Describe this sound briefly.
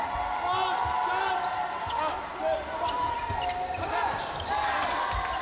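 Cloth dodgeballs bouncing and thudding on a wooden court floor during play.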